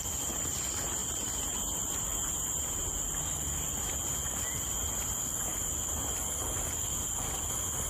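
Insects droning in a steady, shrill, unbroken chorus, with a strong high tone and a fainter lower one.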